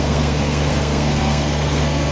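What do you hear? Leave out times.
Large band sawmill running steadily with a low hum, its blade cutting lengthwise through a very large log.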